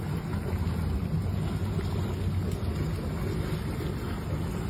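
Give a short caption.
Heavy rain pouring steadily onto floodwater, a constant hiss, with a low rumble of wind buffeting the microphone.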